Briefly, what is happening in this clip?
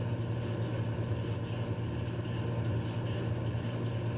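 Tow boat's engine running steadily at wake-surfing speed, a constant low drone, with the rush of churning wake water over it.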